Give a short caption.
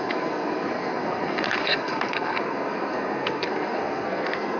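Steady rush of river water flowing over stones.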